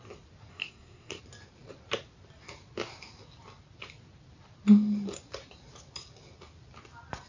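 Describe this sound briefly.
Close-up chewing of a bite of Astana Ideal edible clay.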